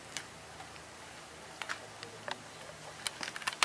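Irregular sharp clicks and ticks, a few scattered and then a quick cluster about three seconds in, over a faint low hum.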